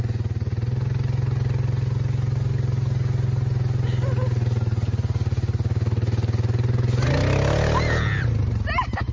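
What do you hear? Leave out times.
A small motor vehicle's engine idling steadily at one even low pitch. It is the vehicle that tows the sled on a rope.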